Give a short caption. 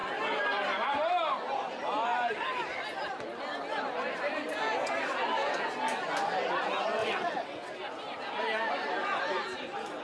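Indistinct chatter and calls of many voices around a football pitch during open play, with a few brief sharp knocks.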